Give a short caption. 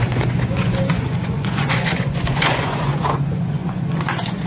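Cardboard gift box being opened and its plastic inner tray slid out by hand: scattered scrapes, rubs and light knocks over a steady low hum.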